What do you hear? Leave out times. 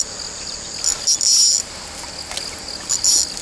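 Insects chirping in short, high buzzes, several times at irregular intervals, over a faint low background.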